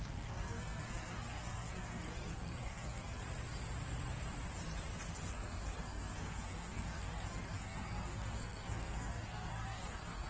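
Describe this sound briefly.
Steady, unbroken high-pitched drone of insects, with a few short clicks.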